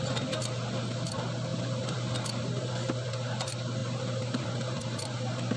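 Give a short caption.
Toyota Hiace's four-cylinder diesel engine running at a steady idle: an even low hum with scattered light clicks.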